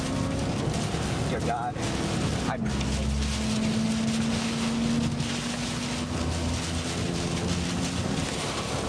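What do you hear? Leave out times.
Strong tornado wind rushing over a storm chaser's camera microphone: a loud, steady roar of noise with a low steady hum underneath.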